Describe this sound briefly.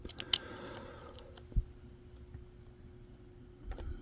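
Light, irregular clicks and scrapes of a lock pick and tension bar working the pins inside a DOM Sigma Plus euro cylinder held in a vise, as it is picked from a false set.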